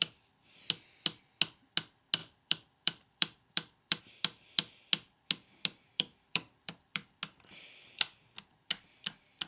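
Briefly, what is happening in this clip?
Sharp taps on a ping pong bat fitted with a contact mic, the knocks that trigger its edge-lit LED pattern.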